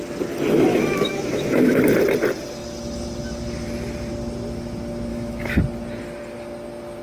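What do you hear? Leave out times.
Plastic ride-on toy train car rolling down a plastic roller-coaster track.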